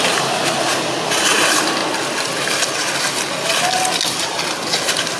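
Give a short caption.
Outdoor ambience.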